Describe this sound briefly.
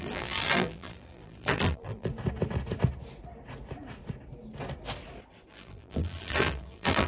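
Pencil scratching marking lines on plywood, with irregular knocks and scrapes as a steel ruler is set down and slid across the board.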